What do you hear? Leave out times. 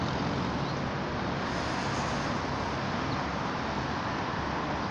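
Road traffic going by: a steady hum of passing vehicles.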